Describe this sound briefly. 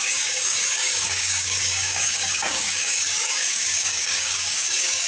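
Tuna steaks sizzling on a hot electric grill pan, a steady high hiss.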